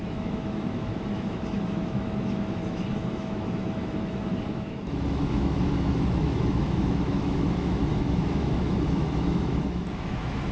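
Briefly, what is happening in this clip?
Boeing 777-200 jet engines at takeoff power and the rumble of the takeoff roll, heard inside the cabin. The engine tone changes abruptly several times.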